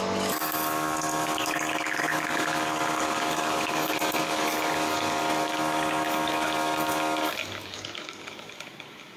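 Espresso machine pump running with a steady hum as coffee streams into a glass. It cuts off suddenly near seven and a half seconds in, leaving faint drips.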